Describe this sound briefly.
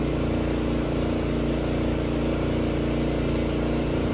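Calf milk-feeding cart's motor running steadily as the cart moves along the trough, a constant hum with a faint regular pulse.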